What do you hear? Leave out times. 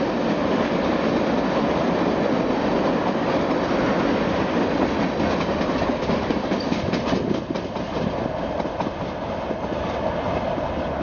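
Freight train of tank cars rolling past close by: steady noise of steel wheels running on the rails.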